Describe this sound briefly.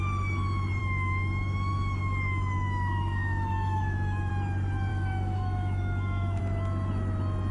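Federal Q mechanical siren on a 2003 Pierce Dash fire truck.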